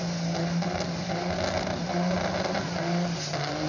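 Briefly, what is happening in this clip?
Western Star semi truck's diesel engine at full throttle, accelerating hard down a drag strip. Its pitch climbs and drops back over and over as it works through the gears, with a high whistle rising and falling in step.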